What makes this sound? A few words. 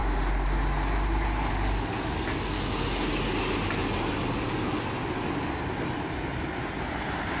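lorry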